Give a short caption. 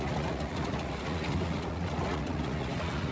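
Vehicle engine running steadily as heard from inside the cab while driving, with tyre noise on the wet road and rain on the windshield.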